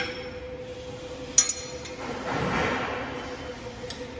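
Steel parts of a portable line boring machine clinking together as its boring bar supports are fitted by hand: a light clink just after the start and a louder ringing clink near one and a half seconds in, then a brief scraping rustle and a couple of faint ticks.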